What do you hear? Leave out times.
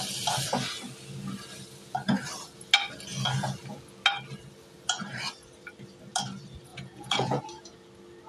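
A metal spoon stirring and scraping lung pieces and onion masala frying dry in an aluminium pressure cooker.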